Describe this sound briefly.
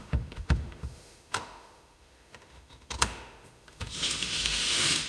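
Knocks and clicks of an exterior door and its knob being handled.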